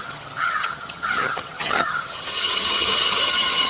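A crow caws about four times. About halfway through, a small bandsaw starts up with a steady whine as it cuts the angled end of a cedar 2x6 leg.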